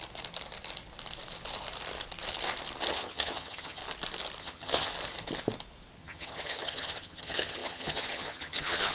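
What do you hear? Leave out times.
Plastic courier mailer bag crinkling and rustling in irregular bursts as it is cut open with scissors and pulled apart by hand.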